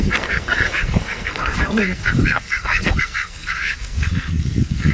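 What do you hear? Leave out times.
A group of domestic ducks quacking and chattering in quick, short calls.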